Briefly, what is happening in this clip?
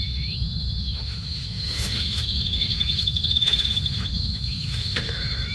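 Insects chirring steadily at a high pitch.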